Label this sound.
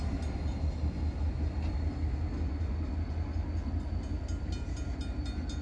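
locomotive horn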